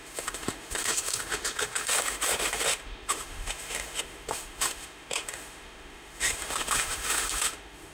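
Earphone packaging being opened and handled: a cardboard box and a clear plastic tray clicking and crinkling in quick runs, the first about half a second in, then again for about a second near the end.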